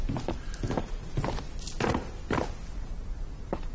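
Footsteps of leather dress shoes walking down hard steps, a faint knock about every half second, with a last step near the end.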